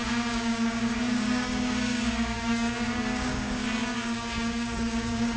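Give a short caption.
DJI F550 hexacopter's six brushless electric motors and propellers, heard from on board, buzzing steadily, the pitch wavering up and down as the throttle changes.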